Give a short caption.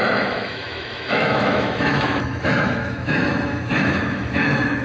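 Model steam locomotive's onboard sound system chuffing.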